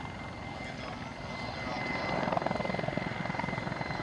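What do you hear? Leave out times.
Mi-24 attack helicopter flying low, its main rotor beating fast over a thin steady turbine whine.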